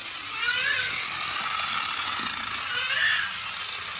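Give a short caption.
Small battery motor of a Magic Tracks light-up toy car whirring as it runs along its flexible plastic track.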